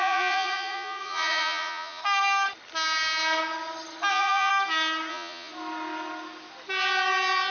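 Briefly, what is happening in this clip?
Train horns in a 'horn war': a rapid run of short toots of varying length that switch between two pitches.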